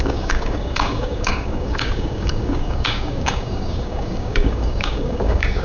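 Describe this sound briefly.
Close-miked chewing of rice and fish curry eaten by hand, with many sharp wet mouth clicks and smacks.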